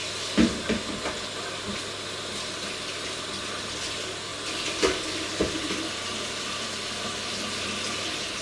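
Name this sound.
pots and pans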